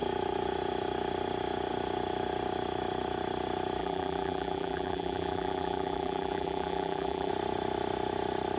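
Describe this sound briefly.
Electric air compressor running steadily with a loud, even hum, pumping air through a hose into a bicycle tire.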